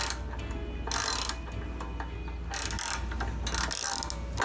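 Spark plug wrench being worked in strokes on a Predator 212cc engine's spark plug to loosen it: a short rasp with each stroke, four times about a second and a half apart, then a few clicks near the end.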